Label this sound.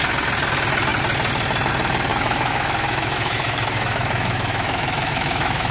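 tractor engine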